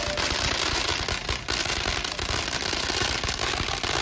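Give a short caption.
Ground fireworks going off in a continuous, dense crackle of rapid pops.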